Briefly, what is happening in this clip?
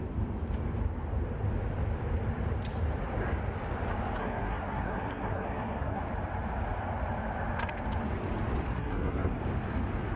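Steady rumble of highway traffic on the bridge overhead.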